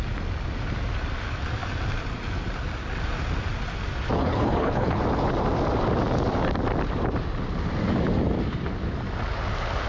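Wind buffeting the microphone of a camera held outside a moving car, over a steady low rumble from the car running along a dirt road; the wind noise grows louder about four and a half seconds in.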